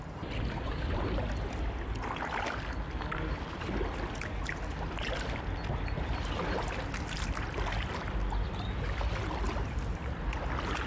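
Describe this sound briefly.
Kayak paddle strokes.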